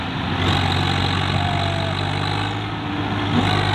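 Tractor diesel engines running steadily under load as a Swaraj 744 FE pulls a second tractor, rotavator attached, through deep mud on a tow chain. The engine note swells a little about half a second in and again near the end.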